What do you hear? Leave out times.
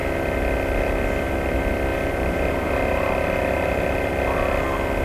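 Steady background hum with several held tones and faint noise, unchanging throughout.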